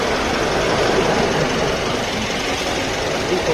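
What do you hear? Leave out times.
Indistinct voices of people talking, over steady outdoor background noise.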